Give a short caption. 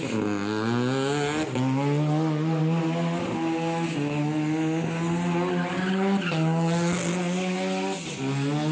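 Bridgeported, turbocharged Mazda 13B rotary engine in a Toyota KE25 Corolla held at high revs through a burnout, its note pulsing up and down in a steady rhythm as the tyres spin.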